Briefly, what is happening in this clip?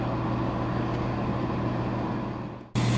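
Diesel train engine running with a steady low drone.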